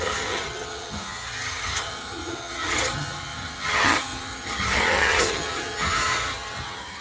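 Electric hair clippers buzzing faintly, swelling in short strokes as they are drawn through beard hair.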